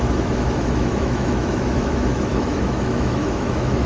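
Steady, even hiss of room tone with no distinct sounds standing out.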